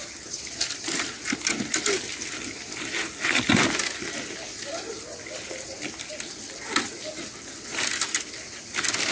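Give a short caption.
Split-cane strips rustling and scraping as a basket base is woven by hand, with a few sharper clicks as the stiff spokes knock together. The sounds are faint and scattered.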